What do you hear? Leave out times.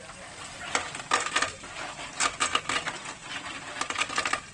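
Tulya (freshwater clams) in their shells being stirred in a metal pot, the shells clattering and scraping against the pot over a sizzle of sautéing.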